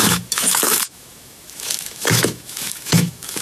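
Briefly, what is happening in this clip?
Thick green slime being squeezed and kneaded by hand.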